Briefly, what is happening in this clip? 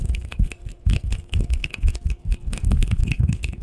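Fast ASMR hand sounds right at a microphone.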